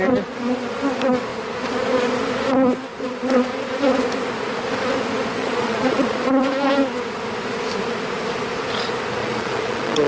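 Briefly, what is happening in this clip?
Honeybees buzzing around an opened hive.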